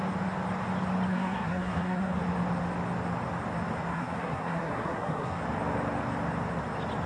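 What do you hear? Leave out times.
Steady outdoor traffic noise from a highway.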